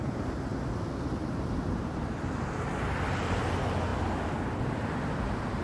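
Ocean surf on the shore: a steady rush of breaking waves, with one wave breaking louder about three seconds in, over a low rumble of wind on the microphone.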